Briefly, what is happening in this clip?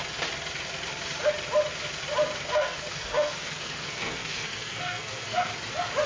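A dog barking in two quick bouts of about five barks each, over a steady low hum.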